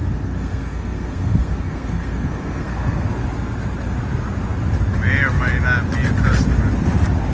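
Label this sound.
traffic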